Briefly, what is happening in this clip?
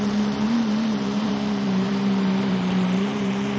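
Dodge Ram diesel pulling truck at full throttle hauling a sled.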